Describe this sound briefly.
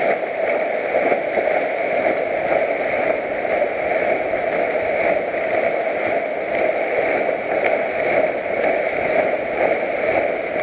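Paramotor engine running steadily in flight, a continuous even drone mixed with wind rush.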